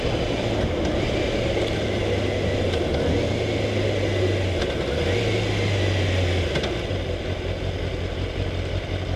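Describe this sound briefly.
Kawasaki ZXR400 inline-four engine running under way, its note stepping up and down several times with throttle and gear changes, over a steady rush of wind and road noise.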